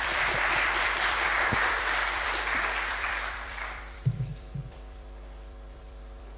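Audience applause for about four seconds, dying away, followed by two short low thumps.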